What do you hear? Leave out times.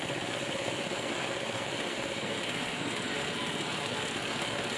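Power tiller engine driving a chipper-pulverizer, running steadily with a dense mechanical clatter.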